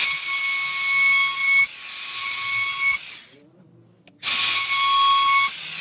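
A trim router with a flush-trim bit runs at speed with a steady, high-pitched whine, trimming a hard maple edge strip flush with a plywood shelf. The whine lasts about three seconds, breaks off into a moment of dead silence, then runs again for about a second and a half. A single knock comes near the end.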